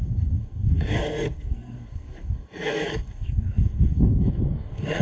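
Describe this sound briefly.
Chainsaw chain being hand-sharpened with a file on a STIHL MS261 C-M.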